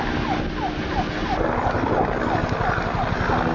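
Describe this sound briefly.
Emergency-vehicle sirens sounding over engine noise: slow falling wails alternate with runs of fast yelping sweeps. The sound breaks off and changes abruptly a few times.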